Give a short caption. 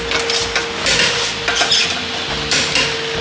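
Torque wrench and socket clicking and clinking on a car's wheel nuts as each nut is checked for the specified tightening torque. The clicks are sharp and irregular, with a steady hum underneath.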